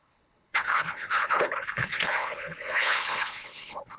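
Paper page of a picture book being turned, rustling and sliding, starting about a second in, with a few sharp crackles.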